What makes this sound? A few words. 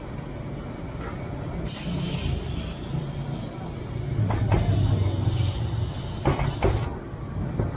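street traffic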